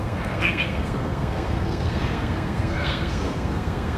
五華公園, Sanchong Dist., New Taipei City - In the park
in the Park, Woman, Birds singing, Traffic Sound
Rode NT4+Zoom H4n
Sanchong District, New Taipei City, Taiwan, 15 March 2012